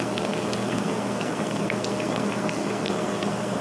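Chihuahua puppy chewing a grasshopper: faint, scattered little crunching clicks over a low steady hum.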